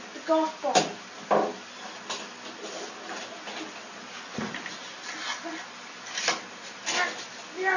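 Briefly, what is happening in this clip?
Toys being handled and knocked against a wooden tabletop.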